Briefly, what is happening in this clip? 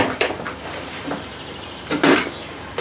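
A few short clicks and knocks of metal tools and engine parts being handled on a workbench.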